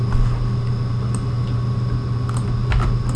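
A few scattered computer-keyboard keystrokes, sharp separate clicks with the first one the loudest, over a low, steady electrical hum.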